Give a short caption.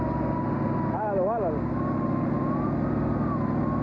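A tractor engine running steadily.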